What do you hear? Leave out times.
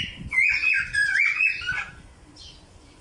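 Cockatiel singing.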